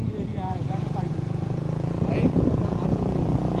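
Motorcycle engine running steadily at an even pace, heard from on or beside the bike, with brief voices over it.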